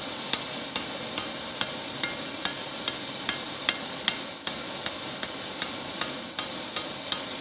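Light, even metallic taps, about two or three a second, over a steady hiss, while a red-hot rivet in the joint of a pair of blacksmith tongs is set on the anvil. The sound cuts off abruptly near the end.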